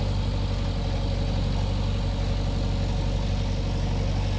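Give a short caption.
Diesel engines of farm tractors and a JCB 3DX backhoe loader running steadily at close range, a low even drone.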